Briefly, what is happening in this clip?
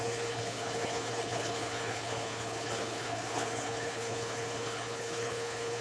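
Motorcycle engine running at steady revs while riding, a constant hum with one strong held tone, over rushing wind and road noise.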